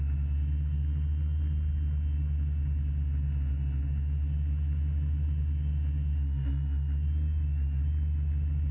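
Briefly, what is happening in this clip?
AeroQuad quadrotor's electric motors and propellers running steadily in flight, heard from a camera mounted on the craft: a loud drone with faint high whining tones that waver slightly up and down as the motor speeds adjust.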